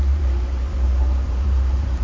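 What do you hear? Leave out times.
Computer keyboard keys clicking.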